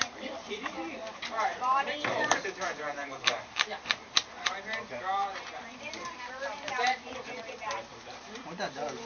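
Indistinct voices talking, with scattered sharp clicks and taps from trading cards being handled on the table.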